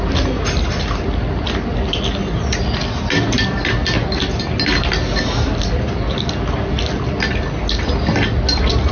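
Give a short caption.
Spoon clinking against a small glass bowl and hands working food on steel plates while eating: scattered light taps and clicks.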